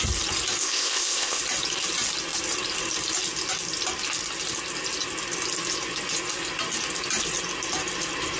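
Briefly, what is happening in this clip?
Garlic, onion and ginger sautéing in hot oil in a stainless steel pot.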